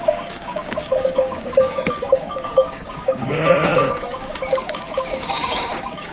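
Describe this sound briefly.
A flock of sheep on the move, with many sheep bells clanking steadily.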